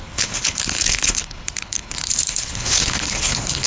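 Plastic blind-bag packaging crinkling and tearing as it is opened by hand, in several short spells of crackle: near the start, about a second in and again near the end.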